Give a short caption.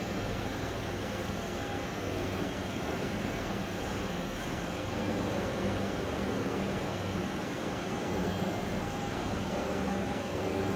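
Toshiba BP-150 R22 CNC horizontal boring mill running under power: a steady mechanical hum made of several held tones.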